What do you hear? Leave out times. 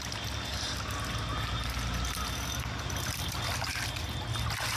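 Water pouring and trickling, with small splashes and clicks over a steady low rumble.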